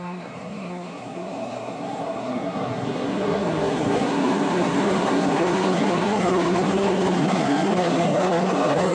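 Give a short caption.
2013 Frigidaire 12,000 BTU window air conditioner starting up and running.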